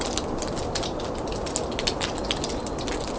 Gammlia forest, Umeå. Thawing snow drips
Thawing snow drips from under ski bridge